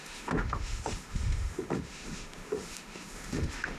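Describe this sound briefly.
Irregular knocks and thumps on a Hobie Compass polyethylene fishing kayak's hull.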